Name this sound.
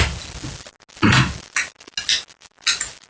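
plastic toy pieces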